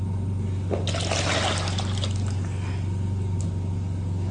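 Water sloshing and trickling in a plastic bowl as hands rinse tomatoes, with a single knock near the end. A steady low hum runs underneath.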